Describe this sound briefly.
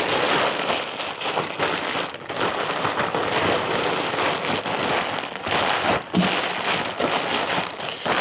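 Thin black plastic bag crinkling and rustling as it is pulled and stretched tightly around a bowl, in stretches with a few brief pauses.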